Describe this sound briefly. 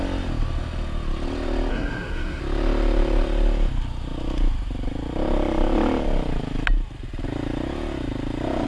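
Dirt bike engine under way on a rough trail, its pitch rising and falling as the throttle is opened and closed, with many short drops off the throttle.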